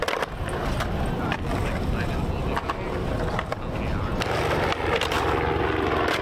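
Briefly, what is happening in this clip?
Skateboard wheels rolling on concrete, with clacks and scrapes as the board hits and grinds a curb during slappy curb tricks.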